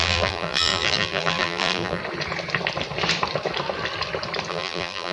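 Catfish pepper soup boiling in a stainless steel pot, with a steady crackle of small bubbles popping. Near the start there is a knock and then a sharp metallic clink, like a spoon against the pot.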